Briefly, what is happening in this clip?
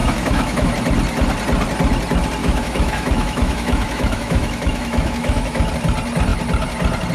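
John Deere B's two-cylinder engine running at a slow idle with an even, pulsing beat.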